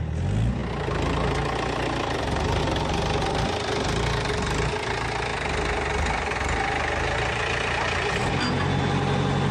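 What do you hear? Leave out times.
Farm tractor's diesel engine running steadily while it drives the hydraulic tipper that lifts the trolley bed to dump its load of mud, with a few sharp knocks along the way.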